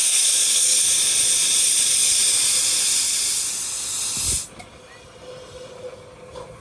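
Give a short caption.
Miniature steam locomotive letting off steam.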